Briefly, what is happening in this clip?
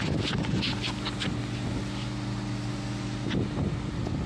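1984 Mazda RX-7's rotary engine idling steadily.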